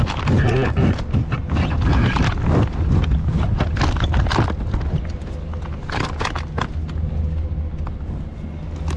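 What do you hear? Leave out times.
Bison crowding a truck's open window for feed: repeated close knocks and bumps against the truck and microphone over a steady low rumble.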